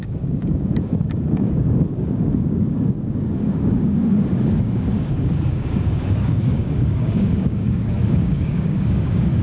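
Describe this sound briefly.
Truck driving along a road, heard from inside the cab: steady engine and road noise with wind buffeting the microphone.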